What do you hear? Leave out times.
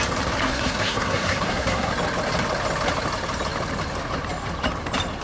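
Narrow-gauge diesel-hydraulic locomotive's engine running steadily as it pulls a train of passenger coaches past, with a string of sharp clicks from the wheels on the track.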